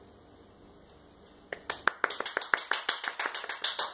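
The last chord of an acoustic guitar and fiddle dies away to a faint hush, then a little under halfway in, hand clapping starts: quick, sharp, evenly paced claps at about five or six a second.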